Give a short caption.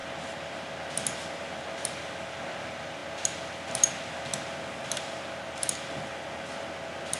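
Computer mouse clicking in irregular, short single and double clicks, over a faint steady hum.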